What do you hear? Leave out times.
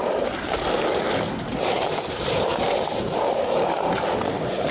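Skateboard wheels rolling over concrete with a steady rough rumble, broken several times by sharp clacks of the board hitting the ground.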